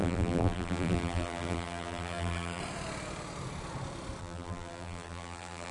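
Small waves washing against a rocky seawall: a surge fades over the first two seconds, leaving a steady low rumble, with wind buffeting the microphone.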